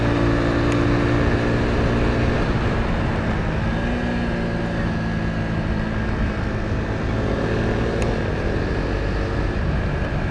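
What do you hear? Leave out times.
Suzuki Gixxer 250's single-cylinder engine running steadily under way.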